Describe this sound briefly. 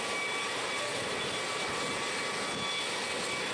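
CH-53 helicopter's turboshaft engines and rotors running on the ground, rotors turning but not yet lifting off. A steady high turbine whine sits over a loud, even rush of rotor and engine noise, with no change in pitch or level.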